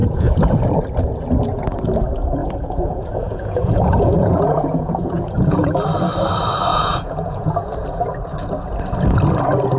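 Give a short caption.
Underwater sound of a scuba diver breathing through a regulator.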